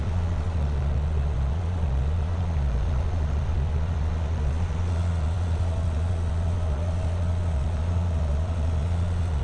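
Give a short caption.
Light aircraft's piston engine and propeller heard from inside the cockpit, a steady drone through the final approach.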